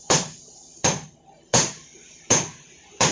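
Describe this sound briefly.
Sledgehammer blows on a red-hot knife blade held on an anvil during hand forging.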